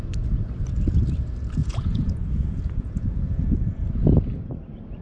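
Wind rumbling on the microphone and shallow water sloshing around a wading angler, with a louder splash a little after four seconds in as a small fish is let go into the water. The rumble then drops to a quieter steady hiss.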